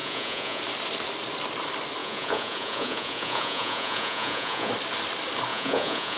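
Pounded chilli, garlic and shrimp paste sizzling and bubbling in hot oil in a wok after a splash of water, stirred with a spatula. A steady hiss with a few faint strokes of the spatula.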